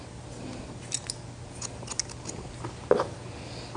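Hairdressing scissors snipping through a section of wet hair held on a comb: a run of faint, short snips starting about a second in, with one more prominent click about three seconds in.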